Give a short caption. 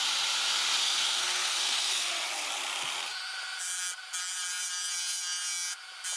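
Angle grinder cutting through a small brass ring, its motor pitch dipping again and again as the disc bites into the metal.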